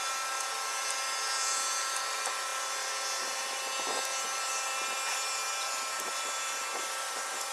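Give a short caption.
A steady high-pitched drone of many thin, unchanging tones over a hiss, with a few faint clicks.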